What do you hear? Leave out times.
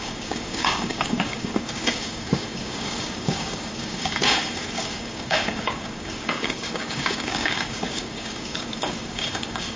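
A sheet of paper being folded and creased by hand: scattered crinkles and soft clicks.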